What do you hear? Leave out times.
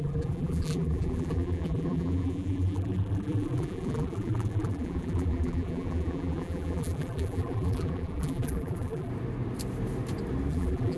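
Car driving: a steady low engine and road rumble, with the engine note rising a few times as the car speeds up.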